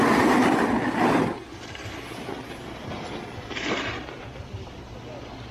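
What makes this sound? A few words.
snowboard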